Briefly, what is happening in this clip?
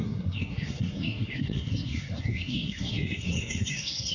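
Small birds chirping.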